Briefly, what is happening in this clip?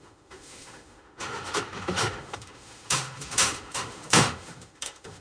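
Coleman two-burner propane camp stove being shut and packed away.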